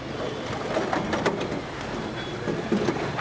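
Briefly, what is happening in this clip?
Vehicle engine idling steadily.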